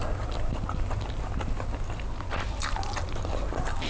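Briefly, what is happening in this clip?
Close-miked chewing of a mouthful of rice, with wet mouth clicks and lip smacks scattered through it, over a steady low hum. Fingers mix rice on a steel plate at the same time.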